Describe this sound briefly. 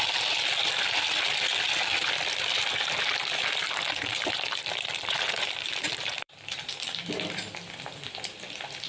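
Chhana (cottage-cheese) balls frying in hot oil in a kadai.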